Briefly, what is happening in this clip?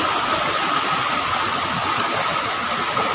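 Heavy rain pouring steadily, mixed with the rush of floodwater flowing past; a thin steady high tone runs underneath.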